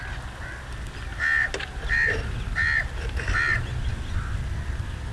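A bird calling loudly four times in short, harsh calls about two-thirds of a second apart, with fainter calls before and after. A single sharp click comes just before two seconds in, over a steady low rumble.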